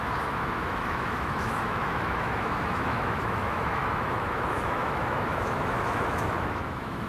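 Steady outdoor background noise, a continuous even rush that eases a little about six and a half seconds in, with a few faint high chirps and ticks on top.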